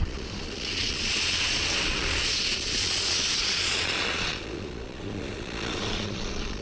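Skis hissing and scraping over packed snow during a downhill run, swelling and fading several times, over a steady low wind rumble on the camera microphone.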